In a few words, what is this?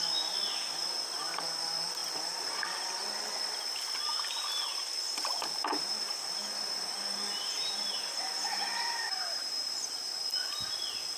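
insects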